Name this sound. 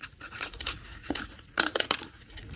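handling noise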